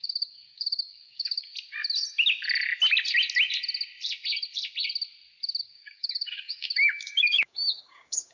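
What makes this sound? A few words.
birds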